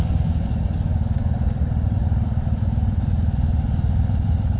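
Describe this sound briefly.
A vehicle's engine and road rumble as it rolls slowly forward, heard with the side window open.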